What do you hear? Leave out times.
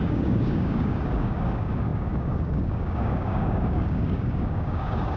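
Steady wind rush buffeting a helmet-mounted camera's microphone as a skier descends a groomed piste, loud and low.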